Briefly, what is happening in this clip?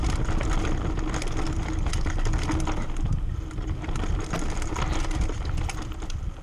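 Mountain bike rolling fast down a dirt and rock trail: tyre noise over the ground and a steady rattle of the bike, under heavy wind rumble on the camera microphone.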